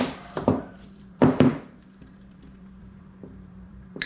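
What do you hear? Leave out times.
Small tools and parts handled on a wooden workbench.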